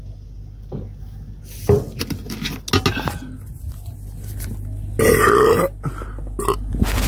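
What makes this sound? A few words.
burp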